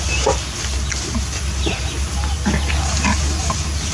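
Baby macaque giving a few short, faint calls that fall in pitch, the loudest about half a second in, over a low steady hum.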